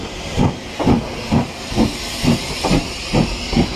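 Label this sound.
steam locomotive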